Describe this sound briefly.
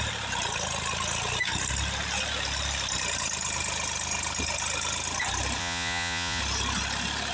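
Massey Ferguson 9500 tractor's diesel engine running steadily under load while dragging a rear leveling blade through loose soil. Three sharp knocks cut through it.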